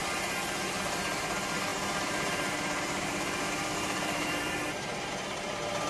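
CNC stone edge-grinding and polishing machine running steadily, with several held tones over a grinding hiss. The sound shifts abruptly about four and a half seconds in, where the footage cuts to another shot.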